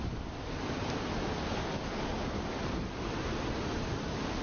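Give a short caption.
Small ocean waves breaking and washing up a sandy beach in a continuous rush of surf, with wind buffeting the microphone.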